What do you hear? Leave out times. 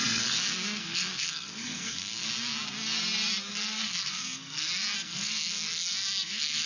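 Several small two-stroke youth motocross bikes racing together, their engines revving up and down in overlapping, constantly changing pitches.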